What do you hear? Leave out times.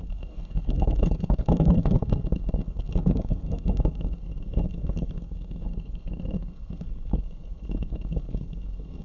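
Hummer H3 driving on a wet gravel road.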